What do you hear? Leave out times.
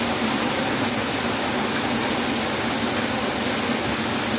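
Steady rushing of a rocky mountain stream, running evenly throughout.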